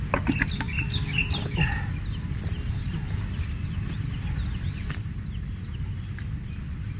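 Clicks and rustles of a nylon cast net and small fish being handled by hand, bunched in the first two seconds, over a steady low rumble like wind on the microphone. Faint short high chirps come and go throughout.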